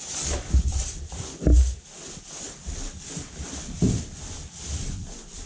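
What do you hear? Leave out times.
Paint roller with a Purdy 6.5-inch jumbo sleeve rolling gloss paint onto a door: a rhythmic rubbing of the sleeve back and forth over the panel.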